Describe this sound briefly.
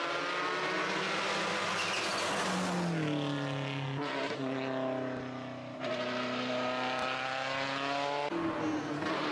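Subaru Impreza WRC rally car's turbocharged flat-four engine revving hard, its pitch climbing through the gears and dropping off the throttle again and again over a string of fast passes.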